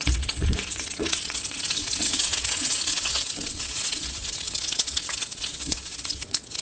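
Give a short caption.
Sausages and sliced vegetables sizzling in hot oil in a frying pan as they are stir-fried.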